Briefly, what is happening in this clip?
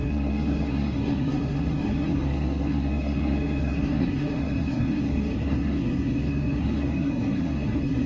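Steady cabin drone of an Airbus A320-family airliner's turbofan engines at climb power just after takeoff, heard from a window seat beside the engine: several steady low hums under a constant rush and a faint high whine.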